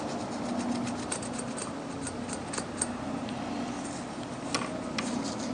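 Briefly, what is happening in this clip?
Steel wool wrapped on a drill bit scrubbing inside the head of a Stanley 89818 ratchet: a quiet scratchy rubbing with scattered small metallic ticks, cleaning old grime out of the grooves.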